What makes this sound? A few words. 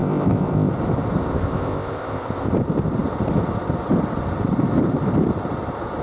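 wind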